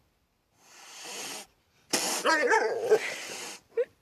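Close-range animal sounds from a cat facing a horse: a soft breathy blow about half a second in, then a louder hissing burst with a short wavering cry, which fits a cat hissing and growling at the horse.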